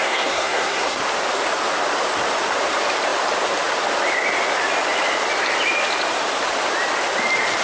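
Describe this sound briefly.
Steady rushing of water from a rocky stream tumbling over small cascades.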